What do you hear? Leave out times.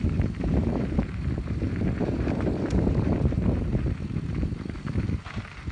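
Mountain bikes rolling fast down a dirt and gravel trail.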